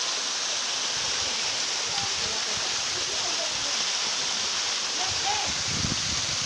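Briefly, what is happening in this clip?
A small waterfall's rushing water, a loud, steady hiss that does not change, with a few faint voices under it.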